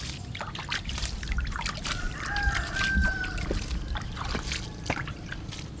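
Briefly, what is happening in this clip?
Rice-washing water splashing and dribbling onto loose soil as it is scooped by hand from a small plastic bucket and sprinkled around a freshly planted sapling: a steady run of small, irregular splashes and drips.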